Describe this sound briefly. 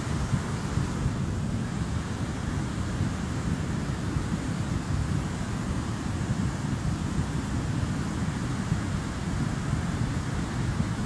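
Bastan mountain river in flood: fast, muddy water rushing over boulders, a loud, steady rush of water.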